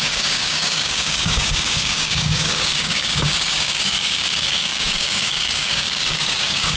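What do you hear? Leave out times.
Whole lobsters sizzling steadily on the hot ribbed plate of a round electric grill, their juices frying on the plate, with a few soft low knocks scattered through.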